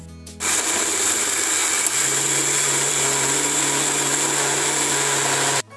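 Small electric countertop blender running at a steady speed for about five seconds, grinding garlic, shallots, chillies and dried anchovies into a fine paste, then switched off abruptly.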